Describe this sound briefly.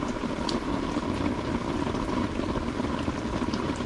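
Steady rain falling, an even hiss with scattered sharp drop ticks close by.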